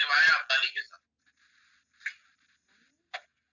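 A man's voice speaking for about a second over a video-call connection, then two short clicks about a second apart and dead silence.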